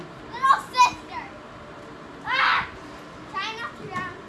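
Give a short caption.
Young people's voices shouting and squealing in several short cries.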